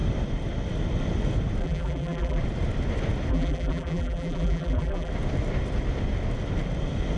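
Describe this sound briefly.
Airflow rushing over a camera microphone mounted on a hang glider's wing in flight.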